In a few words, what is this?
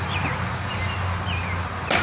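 throwing star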